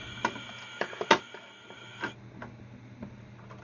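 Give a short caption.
Mechanical clicks and clunks from a JVC TD-W20 stereo double cassette deck as its transport buttons are pressed and a cassette door is opened, loaded and shut, over a faint steady hum.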